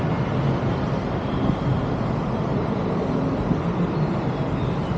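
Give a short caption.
Steady low rumble of city road traffic, heard outdoors from above the street.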